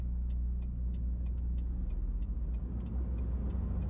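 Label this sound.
truck engine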